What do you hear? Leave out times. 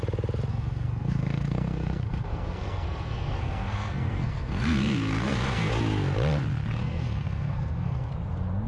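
Motocross bike engine being ridden hard, its revs rising and falling again and again with throttle and gear changes.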